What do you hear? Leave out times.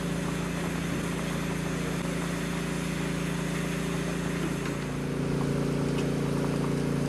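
An engine running steadily.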